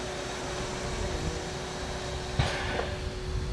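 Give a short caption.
Narrow-gauge steam locomotive 99 1782-4 standing at the platform, giving a steady hum with hissing steam.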